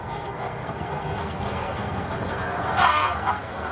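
A chicken calls once, loudly, about three seconds in, over a steady low background noise.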